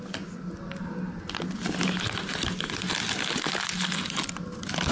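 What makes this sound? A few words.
plastic bag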